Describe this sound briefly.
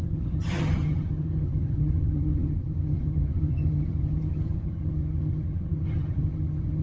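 Low, steady hum of running machinery in a ship's machinery space.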